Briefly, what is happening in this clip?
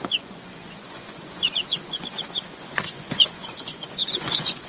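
Baby chicks peeping.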